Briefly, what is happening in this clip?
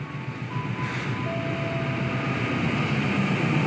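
Locomotive-hauled long-distance passenger train passing through the station at speed.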